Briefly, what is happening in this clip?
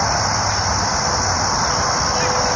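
Steady outdoor background: a constant insect chorus with a low, steady rumble underneath.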